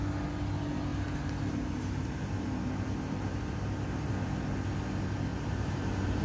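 Air-conditioner outdoor unit running: a steady fan and compressor hum with a low drone.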